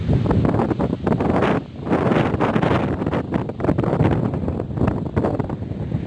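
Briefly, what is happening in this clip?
Strong storm wind gusting hard against the phone's microphone, a loud rushing noise that surges and falls with each gust.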